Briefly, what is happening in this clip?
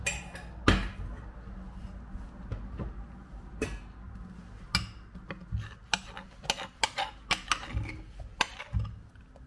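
Kitchen utensils and dishes knocking and clinking on bowls and the worktop in scattered sharp knocks.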